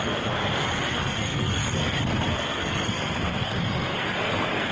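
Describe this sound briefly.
Strong wind rushing over the microphone together with small sea waves washing onto sand.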